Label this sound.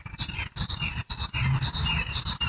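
bird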